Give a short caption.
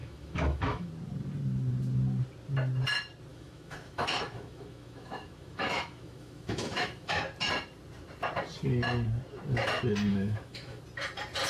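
Hard objects clinking and clattering irregularly, about a dozen sharp strikes, some ringing briefly.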